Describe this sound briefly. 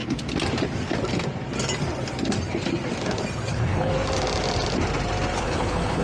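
Knocks and clunks on the deck of a towboat.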